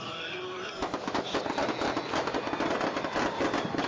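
Firecrackers packed inside a burning Ravana effigy start going off about a second in: a loud, rapid, continuous crackle of bangs over crowd voices.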